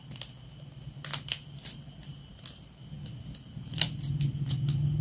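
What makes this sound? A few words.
plastic bag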